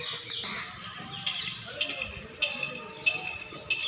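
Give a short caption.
Birds calling.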